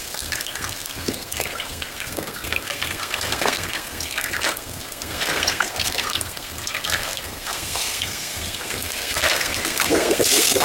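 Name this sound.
water splashing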